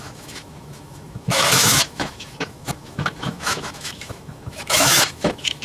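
Push-in caster stems forced into holes in a plastic bucket's bottom: two short rasping plastic scrapes, one near the start and one near the end, with faint handling clicks between.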